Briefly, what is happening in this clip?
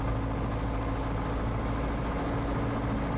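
Single-engine propeller aircraft's engine and propeller heard from inside the cockpit on final approach: a steady, loud drone.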